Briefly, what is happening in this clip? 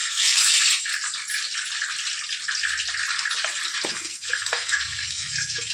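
Sliced onions frying in hot oil in an aluminium kadai: a steady sizzle, with a wooden spatula stirring and knocking against the pan now and then.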